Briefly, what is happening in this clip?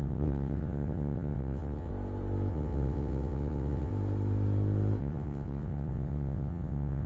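TVS Apache RTR 200 4V's single-cylinder engine under way, revving up and dropping back in pitch at each gear change.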